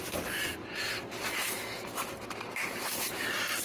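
Light handling noises and a few small clicks from a plastic parmesan cheese shaker being picked up and opened, with one sharper click near the end.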